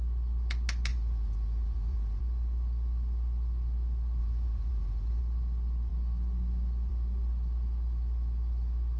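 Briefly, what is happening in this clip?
A steady low hum.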